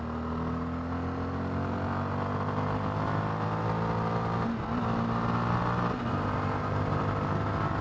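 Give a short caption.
Honda XRE 300's single-cylinder engine through its stock exhaust, heard from the rider's seat while riding.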